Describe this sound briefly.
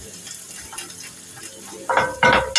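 Steel ladle scraping and knocking against a kadhai as onions are stirred and fried in hot oil, over a faint sizzle. One stroke comes early.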